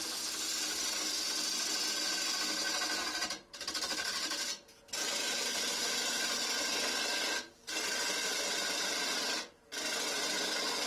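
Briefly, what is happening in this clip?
Gouge cutting the base of a wet, green-wood bowl spinning on an electric lathe: a hissing shear of shavings in about ten passes, each broken by a short pause.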